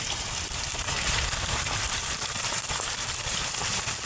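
A stuffed dough pitha deep-frying in hot oil in a wok: a steady sizzle with many small crackles, growing louder as the oil bubbles up around it.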